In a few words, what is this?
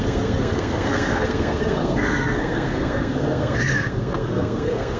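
crow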